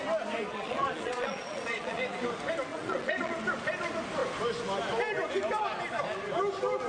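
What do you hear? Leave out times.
Several voices shouting and calling out over background chatter, with no clear words.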